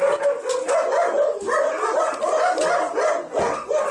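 Several dogs barking nonstop, short calls coming rapidly and overlapping one another.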